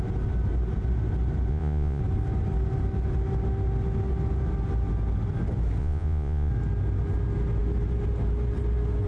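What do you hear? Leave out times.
Steady low road and engine rumble heard inside a passenger van's cabin while it drives on an expressway, with a fainter drone that slowly rises and falls in pitch as the van's speed changes.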